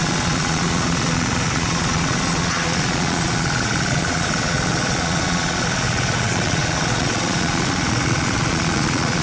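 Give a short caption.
Small engine of a DDW Mini Dumper 500DH running steadily as the machine drives and works its loading shovel, its pitch shifting slightly with the load.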